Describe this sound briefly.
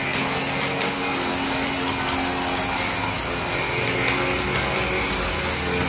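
Model tram's small electric motor running with a steady high whine and low hum, with scattered clicks as the wheels run over rail joints and points.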